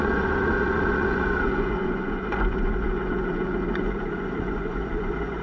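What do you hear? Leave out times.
Yamaha Royal Star motorcycle's V4 engine running at a steady cruise.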